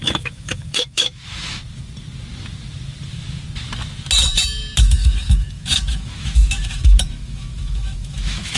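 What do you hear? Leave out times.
Whole coffee beans rattling into a stainless steel hand-crank burr grinder.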